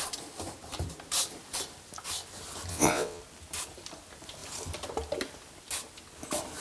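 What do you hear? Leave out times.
Trigger spray bottle of mould cleaner being squeezed over and over, giving many short hissing squirts at irregular intervals onto a washer door seal.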